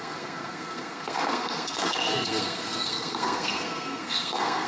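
Tennis rally on an indoor hard court: a ball is struck back and forth with four sharp hits spread over the last four seconds. Each hit echoes briefly in the arena, with a few short high squeaks between the hits.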